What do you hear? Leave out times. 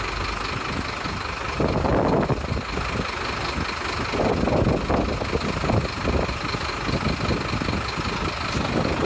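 A fire engine's diesel engine idling steadily.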